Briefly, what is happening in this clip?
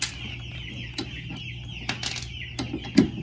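Baby chicks peeping continuously in quick, high, falling chirps over a steady low hum. A few sharp metal clicks and knocks come from a wrench and ratchet on a suspension bolt.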